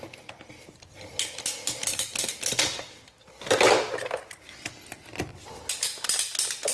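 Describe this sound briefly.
Irregular clatter, clicks and scraping of plumbing fittings and tools being handled while sink pipes are reconnected, in uneven bursts with a few longer scraping stretches.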